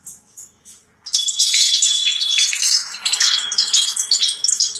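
Ghee sizzling and crackling as it is spooned into hot oil in an iron kadhai, starting about a second in with a dense spitting of small pops.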